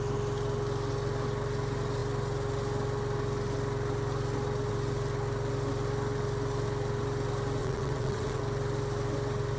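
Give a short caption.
Engine of a Cormidi C85 tracked dumper with self-loading concrete mixer running steadily.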